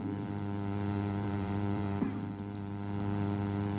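Loud, steady electrical mains hum with many evenly spaced overtones, unchanging throughout, with a single short click about two seconds in.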